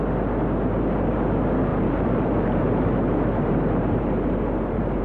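A steady rushing noise with a low hum beneath it, swelling a little toward the middle.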